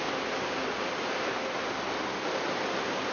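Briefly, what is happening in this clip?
Waterfall rushing steadily as it plunges onto rock and churns into white water.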